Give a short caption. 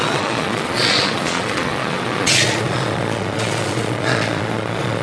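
A man breathing heavily.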